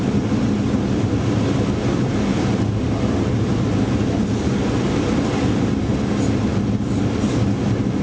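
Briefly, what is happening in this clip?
Steady, loud rushing noise inside an airliner's cockpit on an instrument approach: the airflow over the nose and the engine noise, unchanging throughout.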